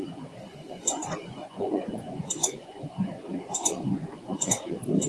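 Several faint computer mouse clicks at irregular intervals, each a quick press-and-release pair, over near silence.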